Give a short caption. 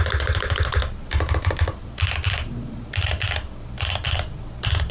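Mode Eighty tenkeyless mechanical keyboard (stack-mounted, FR4 plate, plate foam) being typed on: a quiet start.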